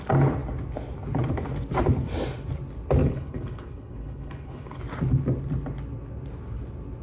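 Tarot cards being shuffled by hand, light riffling and ticking of the card edges, with two sharp thumps about three seconds apart, the loudest sounds here.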